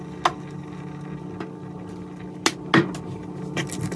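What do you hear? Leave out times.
Wooden spoon stirring and scraping thick noodle porridge in a pot on a gas burner, over a steady hum.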